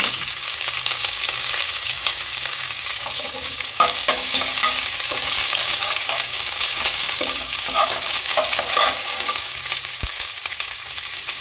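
Sliced shallots, fenugreek seeds and curry leaves sizzling in hot oil in a ceramic-coated pot while a ladle stirs them, scraping and tapping against the pot now and then. This is the tempering for Kerala coconut rice. There is a low knock near the end.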